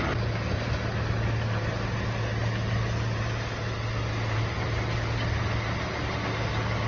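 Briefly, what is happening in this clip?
Komatsu D31A bulldozer's diesel engine running steadily with a deep drone, growing a little louder and easing off again several times.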